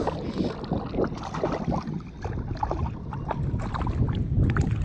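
Water splashing and sloshing close by as a hooked brook trout thrashes near the surface, in a run of short irregular splashes. A low wind rumble on the microphone runs underneath.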